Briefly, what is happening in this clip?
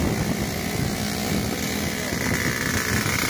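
Motorcycle engines running steadily at cruising speed with road noise, recorded from a moving motorcycle riding among a group of other motorcycles.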